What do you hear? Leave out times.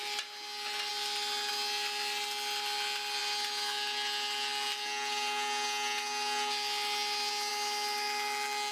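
Combination planer-thicknesser running and planing a pine board: a steady motor and cutter-head whine under the rasping noise of the blades cutting wood.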